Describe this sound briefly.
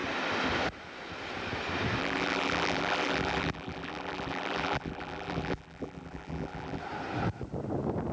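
Heavy wind buffeting on the camcorder microphone, coming in gusts that start and stop abruptly. Beneath it is the steady running noise of a Class 50 diesel locomotive hauling coaches past and away.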